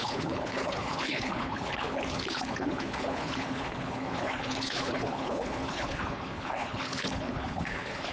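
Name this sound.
kayak paddle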